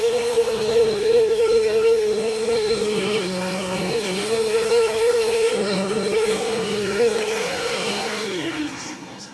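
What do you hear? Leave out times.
Bissell Helix upright vacuum cleaner running steadily on carpet, with a steady motor whine.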